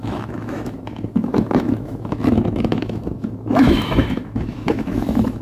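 Rustling and crinkling of suitcase fabric as thread is passed through a loop and pulled tight while hand-stitching a burst seam, with a louder scrape about four seconds in.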